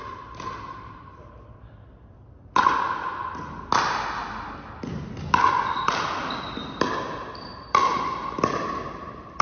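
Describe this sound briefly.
A fast run of ball strikes and bounces in a gymnasium, each one ringing and echoing off the hall, with brief high squeaks of shoes on the gym floor among them. The hits come in quick clusters.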